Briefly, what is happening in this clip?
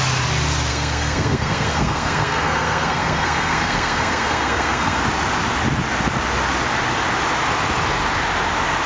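Race convoy of team support cars and motorcycles driving past: steady engine and tyre noise.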